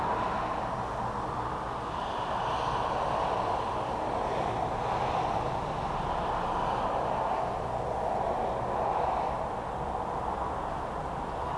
Goss - Grove, Boulder, CO, USA - Bedroom Window